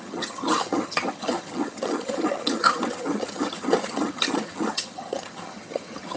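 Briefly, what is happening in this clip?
Irregular crunching and crackling close to the microphone, coming in uneven clusters of sharp little clicks.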